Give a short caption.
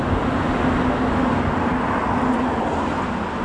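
Jet airliners landing, a steady, loud rush of turbofan engine noise. First an Airbus A319 with IAE V2500 engines on final approach and rolling out, the noise swelling as it touches down.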